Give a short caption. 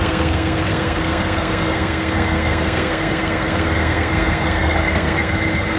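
Heavy construction machinery running steadily at a piling site: diesel engines rumbling, with a constant hum and a faint high whine over them.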